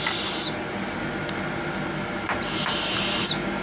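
Young barred owls giving two raspy, hissing calls, each about a second long: one at the start and one just past halfway. A few sharp bill snaps come in between.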